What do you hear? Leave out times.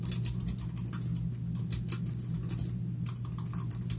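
Typing on a computer keyboard: runs of quick key clicks coming in irregular bursts with short pauses, over a steady low hum.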